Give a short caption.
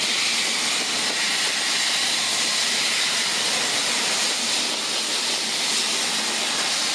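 Engine Alliance GP7200 turbofans of an Air France Airbus A380 at taxi power: a steady jet whine and rush as the airliner rolls past.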